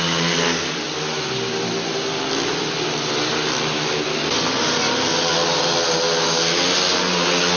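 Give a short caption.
Speedway motorcycles racing, their 500 cc single-cylinder methanol engines running hard at high revs.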